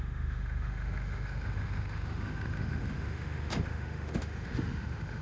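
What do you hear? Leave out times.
1998 Hyundai Galloper II engine idling steadily, with a couple of sharp clicks.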